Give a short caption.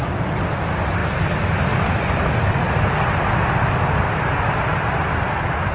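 Airbus A330-300 airliner's jet engines, a steady loud rumble as it rolls out along the runway just after touchdown.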